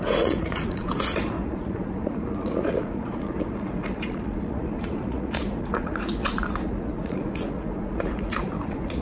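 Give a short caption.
A person chewing and biting food close to the microphone: quiet wet mouth sounds and small clicks.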